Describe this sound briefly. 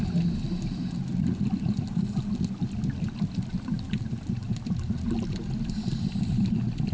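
Underwater ambience picked up by a submerged action camera: a low, uneven rumble of moving water with some bubbling, swelling and dipping and changing abruptly a few times.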